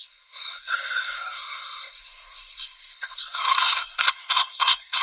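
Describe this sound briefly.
Domestic chickens clucking in quick strings of short calls, with a rooster crowing.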